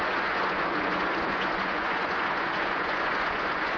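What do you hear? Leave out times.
Audience applauding steadily: dense, even clapping with no voice over it.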